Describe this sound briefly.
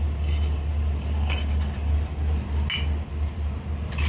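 Miniature steel toy dishes, small plates, bowls and a tumbler, being set down and slid on a concrete floor, clinking and scraping in scattered clicks and short clusters of clatter. A steady low hum runs underneath.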